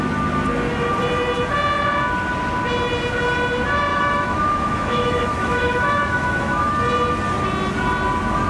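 Naval bugle call for the raising of the ensign: a string of held notes, each lasting about half a second, stepping up and down in pitch.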